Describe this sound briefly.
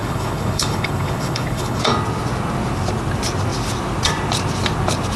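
Scattered small clicks and scrapes from a screwdriver driving the ground screw and from handling a ring-terminal ground wire in an electric motor's terminal box, over a steady low hum.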